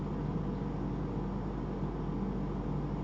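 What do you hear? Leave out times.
Steady low droning hum.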